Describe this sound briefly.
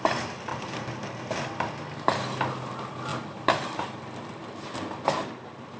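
Wooden spatula stirring and scraping bread cubes and spice masala around a non-stick frying pan.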